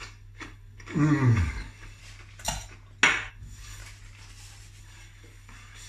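A short falling 'mmm' hum while eating, then two sharp clinks of a plate and cutlery about two and a half seconds in, the second the louder, followed by faint small handling ticks.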